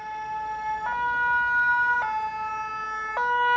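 French two-tone emergency siren on a fire-brigade ambulance, alternating steadily between a higher and a lower note, each held for a little over a second.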